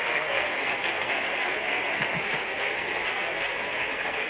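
A steady, even hiss of background noise.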